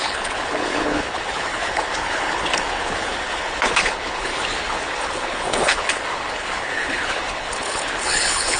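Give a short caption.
Spinning reel ticking and winding as a hooked fish is played on a bent rod, over water lapping.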